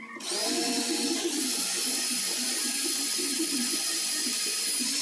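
An electric power tool's motor spins up with a rising whine and runs steadily with a loud, hissing whir for about five seconds, then stops shortly before the end.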